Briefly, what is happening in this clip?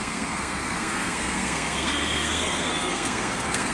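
City road traffic.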